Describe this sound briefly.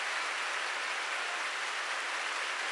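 Large audience in a concert hall applauding steadily.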